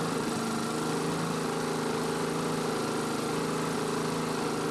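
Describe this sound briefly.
Lawn tractor engine running steadily with the choke off, just started after sitting unused for a year.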